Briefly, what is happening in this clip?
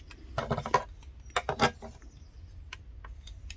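AA batteries being fitted into a small transistor radio's plastic battery compartment: handling clicks and clattering knocks.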